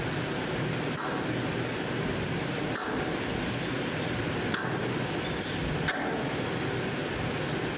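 Squash ball struck during a rally: two sharp cracks of ball on racket and wall, about a second and a half apart, over a steady loud noise in the hall.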